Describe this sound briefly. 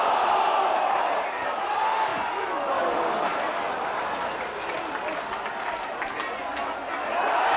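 Football crowd on the terraces of a small ground.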